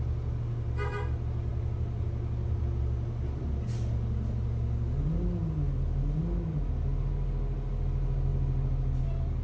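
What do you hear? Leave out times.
City transit bus heard from inside the cabin while riding: the engine and drivetrain hum steadily, with a few sharp knocks and rattles.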